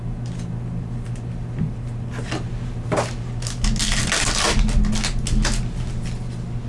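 A foil trading-card pack being torn open and crinkled, loudest as a burst of crackling about three and a half seconds in, between lighter clicks and rustles of cards being handled.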